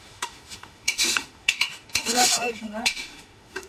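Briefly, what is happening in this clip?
Spatula stirring chunks of chicken and spice powder in a pressure cooker pot, scraping and knocking against the pot in irregular strokes over a light frying sizzle.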